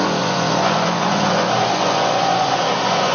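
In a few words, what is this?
power saw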